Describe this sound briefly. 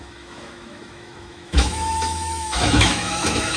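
Hoof-trimming chute machinery: a few metal knocks.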